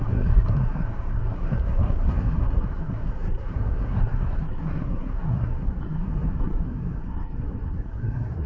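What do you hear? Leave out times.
BMW F30 328i's N20 turbocharged four-cylinder engine and tyre noise heard from inside the cabin as the car is driven hard through bends.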